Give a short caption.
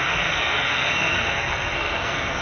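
Rear-mounted twin turbofan engines of a Cessna Citation 560XL business jet running at taxi power.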